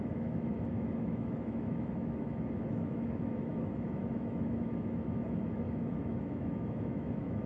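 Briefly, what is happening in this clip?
Jet airliner cabin noise heard from a window seat over the wing: the turbofan engines' steady drone and the rush of air past the fuselage, with a low hum and a faint higher whine that hold steady throughout.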